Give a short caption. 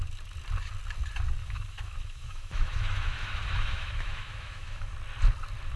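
Wind buffeting a helmet-mounted action camera's microphone during a fast mountain bike descent, with the bike rattling and clicking over bumps as its tyres roll over dirt and grass.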